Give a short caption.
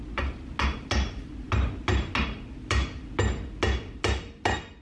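Hammer tapping new seals into a metal Vortec 5.3 valley cover held in a bench vise: a run of sharp metallic strikes, each with a brief ring.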